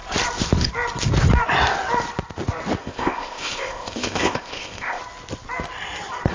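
Squirrel dog barking again and again at a tree, treeing a squirrel, with a few sharp knocks in between.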